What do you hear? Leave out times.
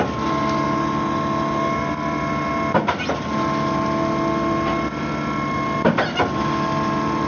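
XCMG truck-mounted concrete pump running for a wash-out.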